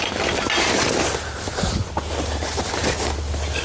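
Metal frame bars of a layout blind clinking and knocking as they are handled, with the fabric cover rustling. A few sharp clicks, one right at the start and another just before the end.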